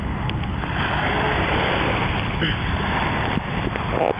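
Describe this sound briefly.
Steady wind noise rumbling on the microphone over the continuous wash of surf.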